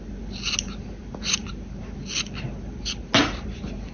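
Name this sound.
scissors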